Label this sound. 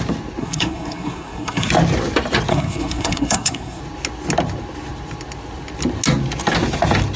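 handling noise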